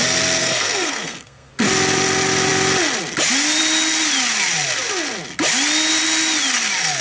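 Cordless drill motor triggered four times in a row. Each time it spins up quickly, runs steadily for one to two seconds and winds down with a falling whine once the trigger is let go. The short bursts are made to read the drill's starting current.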